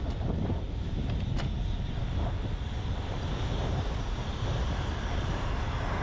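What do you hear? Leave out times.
Steady wind rumble on an action camera's microphone while riding along a road, mixed with road and traffic noise.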